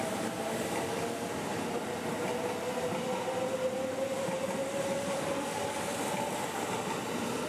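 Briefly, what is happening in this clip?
Limited express electric train pulling out of the platform.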